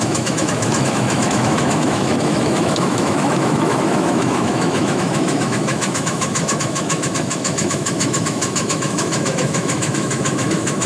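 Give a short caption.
Miniature live-steam locomotive running with a train, heard from the driving truck just behind it: a steady run of rapid beats from the exhaust and the wheels on the rails.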